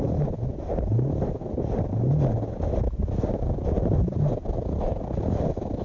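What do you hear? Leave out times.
Wind buffeting a head-mounted camera's microphone while the wearer walks quickly through snow, with footsteps crunching.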